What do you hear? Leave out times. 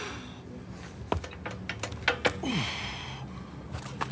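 A man breathing hard under a heavy strongman yoke.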